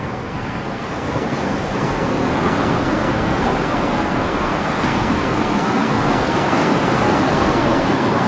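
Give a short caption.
Sea waves breaking and washing over a flat rocky shore.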